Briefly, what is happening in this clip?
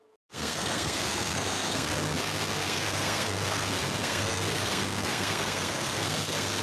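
Angle grinder grinding down a weld seam on a stainless steel sheet.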